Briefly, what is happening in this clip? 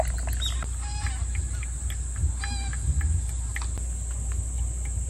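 Outdoor evening ambience.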